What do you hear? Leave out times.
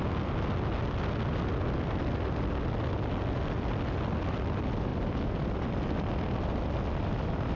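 Helicopter in flight: a steady, loud rush of rotor and engine noise.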